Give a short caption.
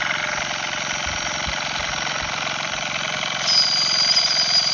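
Doll toy steam engine running under steam, with a steady hiss as its flywheel spins.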